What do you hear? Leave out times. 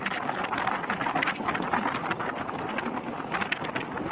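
Moving passenger train heard from beside its coach: a steady rush of wheels running on the track with a dense clatter. Wind buffets the microphone.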